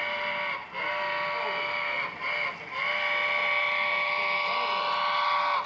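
Chime steam whistle of a model Southern Pacific steam locomotive, played by its sound decoder through the locomotive's small speaker. It blows two long blasts, a short one and a final long one, the grade-crossing signal, and stops about five and a half seconds in.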